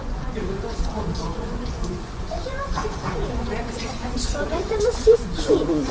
Vidovdanska cesta, Ljubljana, Slovenia - paved street
walk, people passing by, bikes, winds in tree crown, people talking, car traffic ...
Osrednjeslovenska, Zahodna Slovenija, Slovenija